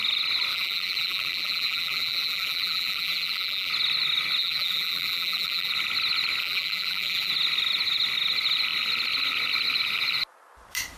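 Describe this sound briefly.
Steady night chorus of frogs, fast trilling calls layered in several pitches.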